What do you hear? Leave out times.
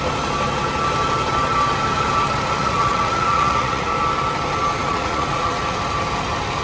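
Diesel engine of a tractor-drawn aerial ladder fire truck running as the truck maneuvers, a steady rumble with a steady high tone over it.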